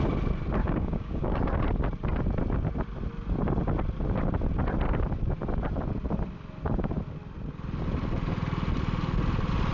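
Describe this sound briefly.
Vehicle running over a rough, broken dirt road.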